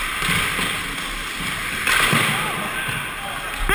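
Ice hockey skate blades gliding and scraping on the ice, a steady hiss that thickens briefly about two seconds in, with faint distant voices. A loud shout begins right at the end.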